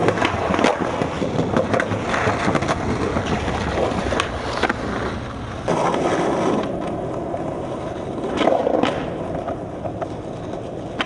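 Skateboard wheels rolling steadily over concrete and asphalt, with a few sharp clacks of the board popping and landing, near the start, about four seconds in and near the end.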